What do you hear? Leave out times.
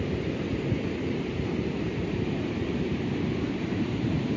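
Steady rushing of river water pouring over a rocky riffle, a continuous deep roar.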